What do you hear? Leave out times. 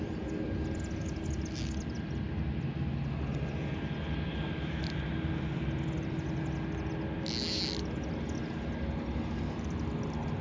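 A steady low engine drone with a constant hum runs throughout. A few short clicks and swishes sit on top of it.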